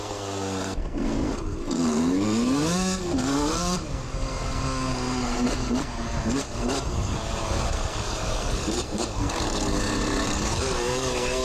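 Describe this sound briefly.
2003 Yamaha YZ125's single-cylinder two-stroke engine under way, revving up and dropping back again and again as the bike is ridden and shifted on a dirt trail.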